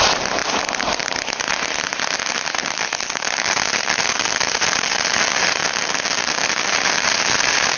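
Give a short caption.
Triple firework fountain burning: a loud, steady hiss full of fine crackle starts suddenly.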